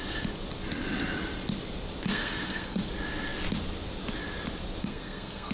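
A finger tapping a glass paprika jar to shake the spice out a little at a time: faint, irregular clicks, about one every half second to a second.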